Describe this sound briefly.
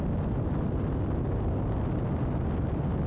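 Steady, low rushing noise of wind and road at highway speed, heard right beside a tractor-trailer.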